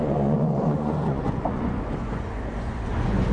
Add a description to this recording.
Recording from Longboat Pass Bridge near the moveable span.